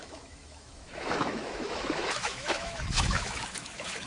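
Water splashing and sloshing as a hooked rohu is scooped into a landing net and lifted out, the fish thrashing in the mesh. The splashing is heaviest about three seconds in.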